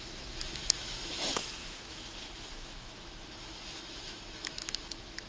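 Car cabin noise while driving on a wet road: a steady engine and tyre hum with road hiss, a brief swish about one and a half seconds in, and scattered sharp ticks near the end.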